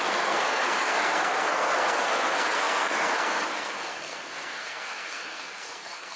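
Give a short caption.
Small Mediterranean waves breaking and washing up a pebble beach, the sea rolling over the pebbles. Four swells of surf come and go.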